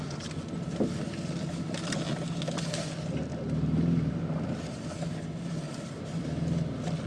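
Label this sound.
car engine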